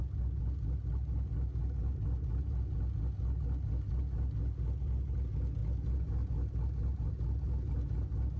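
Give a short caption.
Twin-turbo Chevrolet Silverado idling, heard right at the tailpipe of its new 3-inch exhaust with two turbine mufflers: a deep, steady, even rumble.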